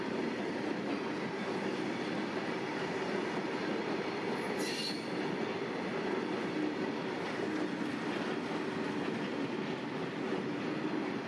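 BCNA covered freight wagons rolling past on the rails, a steady rumble of wheels on track. About four and a half seconds in comes a brief high-pitched wheel squeal. The sound cuts off suddenly near the end.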